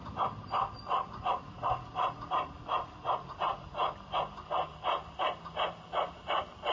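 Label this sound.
model locomotive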